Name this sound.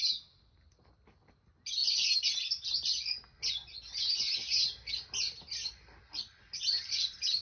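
bird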